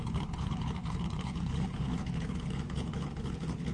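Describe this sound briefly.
A Chevy C10 pickup's cammed 6.0-litre LQ9 V8 runs hard and loud at high revs.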